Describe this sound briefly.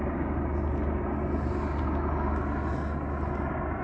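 Steady low engine rumble with a constant hum underneath, unchanging throughout.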